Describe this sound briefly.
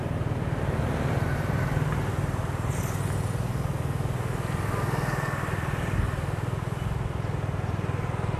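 Steady low engine hum and road noise of a motorbike riding through street traffic, with other motorbikes and cars around it.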